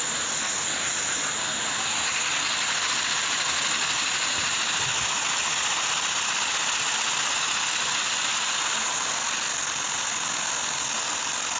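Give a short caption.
Vacuum cleaner running with a steady, loud, high whine, used as the suction supply for a Lego butterfly-valve vacuum engine.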